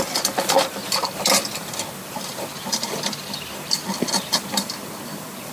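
Footsteps on garden ground walking away: light, irregular crunches and clicks, the loudest about one and a half seconds in, thinning out and fading after about two seconds.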